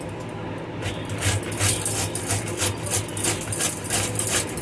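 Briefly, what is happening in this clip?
Peeled bottle gourd being grated by hand on a metal box grater into a steel plate.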